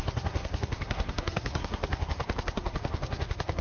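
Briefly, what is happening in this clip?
Helicopter hovering close by low over the sea, its rotor blades making a fast, steady chop over the engine drone.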